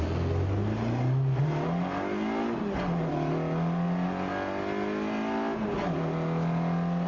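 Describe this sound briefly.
Citroën rally car engine heard from inside the cabin, accelerating hard.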